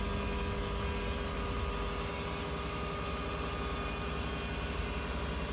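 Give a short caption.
Cat MH3022 wheeled material handler's diesel engine running steadily, with held steady tones from the hydraulics as the high-rise cab is raised.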